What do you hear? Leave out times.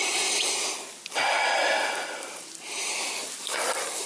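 Wet moss rustling and tearing as a clump is pulled up out of the bog by hand, in several short bursts.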